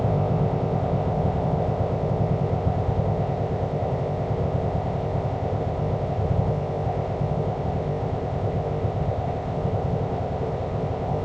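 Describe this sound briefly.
TIG welding the root pass on stainless steel pipe, with a fume extractor drawing air through a hood just above the joint: a steady, unbroken rumble of rushing air over the quiet arc.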